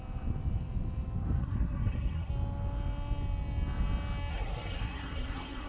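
Electric motor and propeller of an FX-61 Phantom flying wing running in flight: a steady whine that drifts slightly in pitch, over a low rumble.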